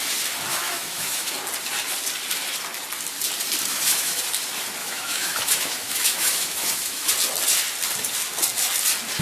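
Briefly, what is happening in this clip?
Thin Bible pages being leafed through by several people, a scattering of soft paper rustles and flicks.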